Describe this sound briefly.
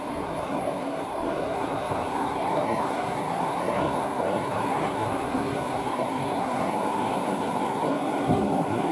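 UD Quester truck's diesel engine running under load as the tractor-trailer rounds a hairpin at low speed, growing steadily louder as it comes closer.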